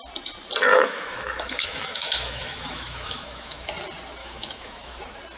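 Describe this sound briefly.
Computer mouse clicking at an uneven pace, single sharp clicks scattered with short gaps between them.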